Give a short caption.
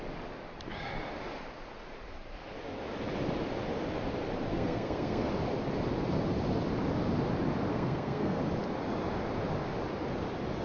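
North Sea surf breaking and washing up the beach.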